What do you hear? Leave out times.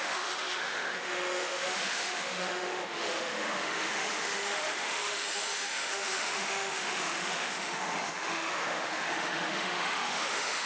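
Several mini-truck race engines running hard around a dirt oval, a steady, loud blend of engine notes that rise and fall as the trucks lap.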